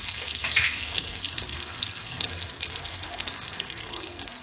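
Melted butter bubbling and sizzling in a wok, a steady crackling hiss of many tiny pops.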